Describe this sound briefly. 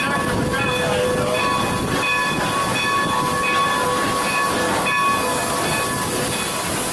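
Steam locomotive heard from the cab, running with a steady hiss of steam.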